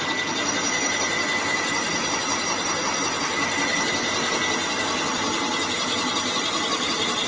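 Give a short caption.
Metal lathe turning a boring bar that cuts the bore of a rusty iron cylinder casting.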